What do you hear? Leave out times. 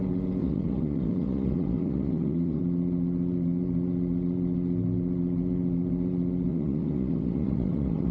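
Car engine running with a steady drone.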